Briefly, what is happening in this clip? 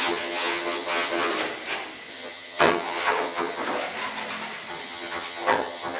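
A brush scrubbing a soapy dryer lint screen under a running tap.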